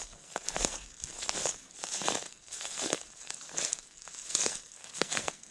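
Footsteps crunching through a thick layer of dry fallen leaves at a steady walking pace, about one step every three-quarters of a second.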